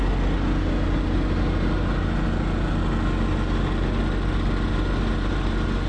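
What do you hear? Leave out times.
Steady drone of idling engines with a continuous low hum.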